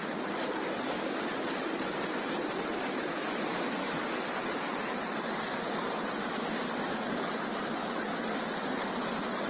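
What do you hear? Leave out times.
Rushing water of a waterfall and its rocky cascade: a steady, unbroken rush of white water.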